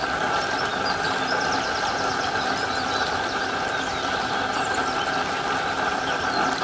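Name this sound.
stream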